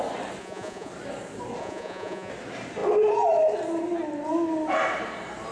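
A dog's long, pitched cry of about two seconds, starting about halfway in, wavering and dropping in pitch.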